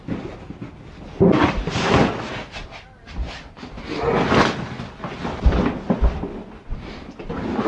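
A bulky packed ice-fishing tent in its wrapping rustles and bumps as it is handled and lifted. There are three rustling swishes, the first beginning with a sudden knock about a second in.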